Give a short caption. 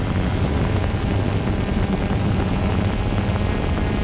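A multirotor drone's electric motors and propellers whirring up close.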